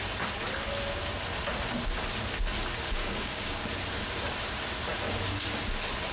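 Ground beef frying in a pot with sautéed bell pepper and onions: a steady sizzle, with a few sharp pops scattered through it.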